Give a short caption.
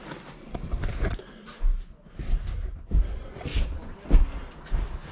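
Irregular thuds and rustling as bulky sacks of used clothing are shifted and set down upright.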